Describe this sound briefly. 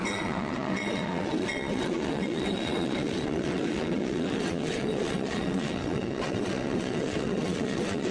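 Amtrak GE P42DC Genesis diesel locomotive and its passenger train passing close by: a steady loud rumble with wheels clicking over the rail joints.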